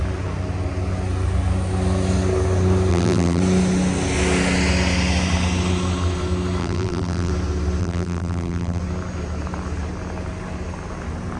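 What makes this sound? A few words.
vehicle engine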